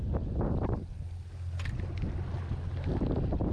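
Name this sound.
wind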